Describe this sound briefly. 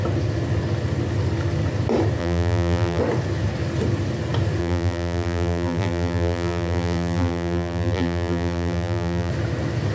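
Chicken pieces sizzling steadily in a pot of cooking liquid on a gas stove, stirred with a wooden spoon.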